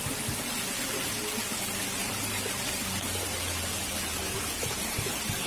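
Shallow stream water running steadily over rocks and debris, with one short click a little past halfway.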